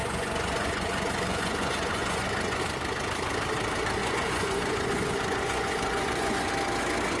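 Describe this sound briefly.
A 1954 Farmall Super MTA diesel tractor's four-cylinder engine running steadily as the tractor is driven.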